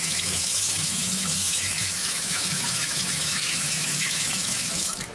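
Water running steadily from a tap, shut off suddenly about four and a half seconds in.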